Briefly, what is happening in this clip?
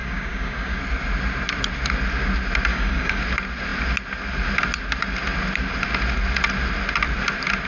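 Triumph Tiger 955i's inline-three engine running at road speed on a gravel road, heard from a bike-mounted camera with a deep rumble of wind and tyre noise and scattered sharp clicks.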